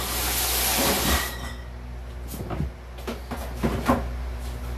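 A box fan runs with a steady low hum. Over it comes a loud scraping hiss lasting about a second and a half, then a few light knocks and clicks about halfway through.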